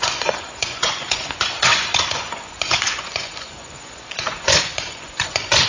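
Paintball markers firing in quick, irregular pops, several a second, with a few louder shots near the middle and toward the end.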